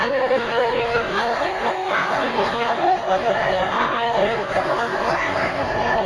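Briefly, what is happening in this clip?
A person laughing in stifled snickers and chuckles, wavering up and down in pitch and going on with only short breaks.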